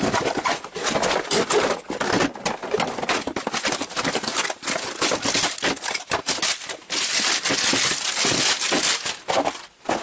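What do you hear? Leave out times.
A cardboard toy box being opened and unpacked by hand: cardboard flaps and inserts scraping and rustling, plastic bags crinkling, and hard plastic parts knocking on a tabletop, in a busy, irregular run of small noises.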